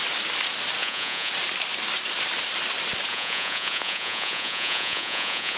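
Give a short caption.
Hail falling on large kale leaves and garden soil, a dense, steady patter of many small ticks.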